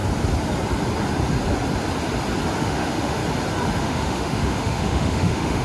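Rough sea surf breaking and washing in over the shallows of a sandy beach: a steady, unbroken rush of churning water with a deep rumble.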